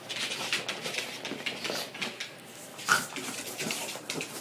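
A West Highland White Terrier playing with a toy ball on a tile floor: irregular clicks, scuffs and knocks of the ball and the dog on the tiles, with small dog sounds mixed in.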